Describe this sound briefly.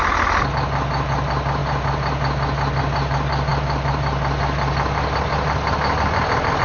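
Recorded truck engine sound, idling and running steadily with a low hum, changing abruptly several times as segments are cut together.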